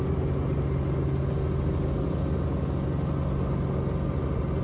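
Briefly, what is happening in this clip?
Small helicopter's engine and rotor running steadily, heard from inside the cabin as a loud, even drone with a low hum.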